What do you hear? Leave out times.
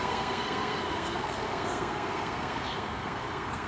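Breda 3000-series Metrorail train pulling away along the track, a steady running rumble that fades slowly as it recedes. A few short high chirps are heard over it.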